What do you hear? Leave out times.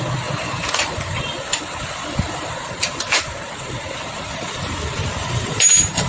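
Bajaj Pulsar 150's air-cooled single-cylinder four-stroke engine running at idle, freshly fitted with a new cylinder bore. Several sharp clicks sound over it.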